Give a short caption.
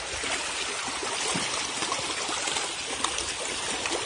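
Water churning and splashing as a dense mass of hybrid magur catfish thrash at the surface while feeding, over a steady rush of water from a hose pouring into the tank; many small splashes in a continuous wash.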